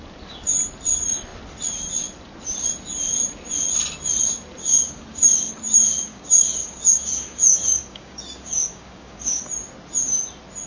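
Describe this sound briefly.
House sparrows chirping: a few faint chirps.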